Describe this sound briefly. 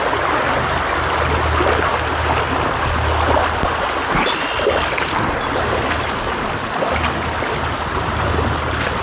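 Steady rush of a small trout stream's running water, with a low rumble that comes and goes.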